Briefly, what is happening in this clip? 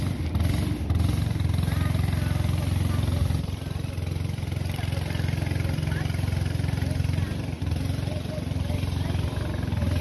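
A small boat's motor running steadily under way, with water rushing past the hull.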